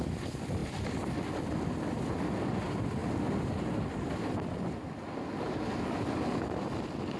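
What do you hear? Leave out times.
Wind buffeting the microphone together with the hiss and scrape of sliding over groomed snow while moving downhill.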